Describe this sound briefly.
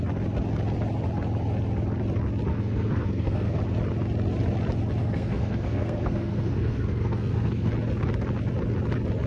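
Cruiser motorcycle engine running steadily at highway cruising speed, with wind rushing over the microphone.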